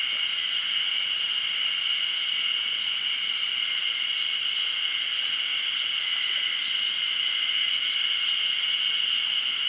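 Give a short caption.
Steady, high-pitched insect chorus, an unbroken drone that does not rise or fall.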